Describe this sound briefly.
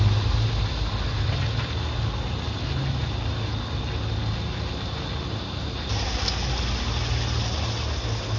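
Pork frying in hot oil in a wok, a steady sizzle.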